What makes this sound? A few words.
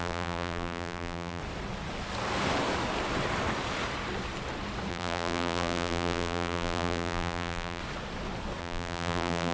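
waves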